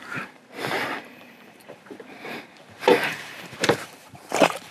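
Handling noises from a small bass being held and unhooked: a few soft rustles, then three short, sharp sounds a little under a second apart, the first the loudest.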